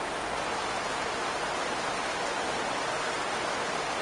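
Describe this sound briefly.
Steady rain falling on a house roof (not a metal one), heard from inside the attic underneath it: an even, unbroken hiss of drops on the roofing.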